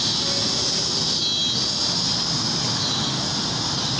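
Night-time outdoor ambience: a steady high hiss of insects over a low rumble of traffic.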